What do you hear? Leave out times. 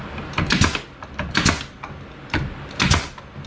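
Bostitch pneumatic nail gun firing nails into cedar boards.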